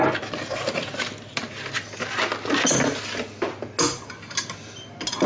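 Several sharp clinks and knocks of a Staub enamelled cast-iron teapot, its lid and its metal bail handle being handled and set down, with some rustling in between.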